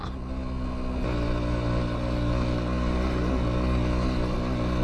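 Motorcycle engine running steadily under way on a rough dirt road, its note shifting slightly about a second in.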